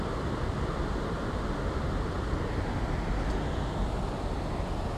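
Steady rushing outdoor noise with no distinct events.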